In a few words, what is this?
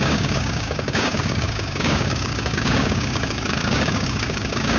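car engine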